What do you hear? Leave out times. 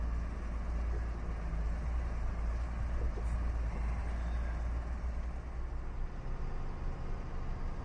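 IVECO 90-16 truck driving along a rough desert dirt track: steady engine and road rumble with small rattles.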